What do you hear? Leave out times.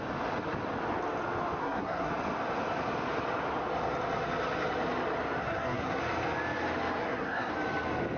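A convoy of heavy fire trucks driving by on a motorway: engines and tyre noise on the asphalt, growing gradually louder as the trucks approach.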